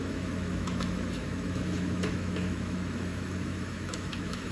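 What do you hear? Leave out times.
Steady low machine hum.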